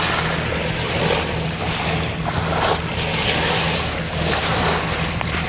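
Small waves washing and breaking on the shore in irregular surges, over a low steady hum.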